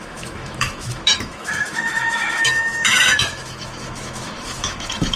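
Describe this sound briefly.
Knives and forks clinking and scraping on plates during a meal.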